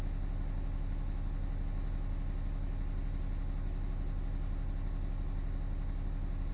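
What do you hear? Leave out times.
Diesel engine of an ADL Enviro400 double-decker bus idling, heard from inside the bus as a steady, loud drone.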